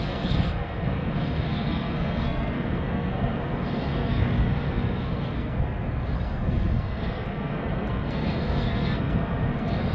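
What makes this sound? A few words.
wind and reel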